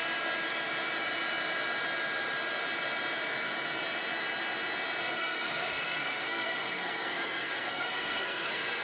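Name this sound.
hot-air blower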